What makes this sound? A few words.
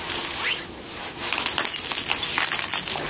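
rattle toy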